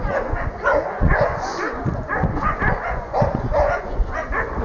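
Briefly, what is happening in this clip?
A dog barking and yipping in repeated short bursts during an agility run, with voices in the background.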